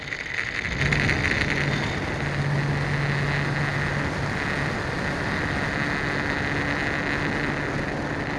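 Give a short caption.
E-flite Apprentice S15e's brushless electric motor and propeller, heard from the onboard camera: the whine rises in pitch as the throttle opens for takeoff.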